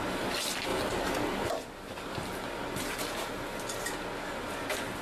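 Hands handling wiring inside a furnace cabinet: scattered light clicks and rustles, with one sharp click about one and a half seconds in. After that click the steady background hiss becomes quieter.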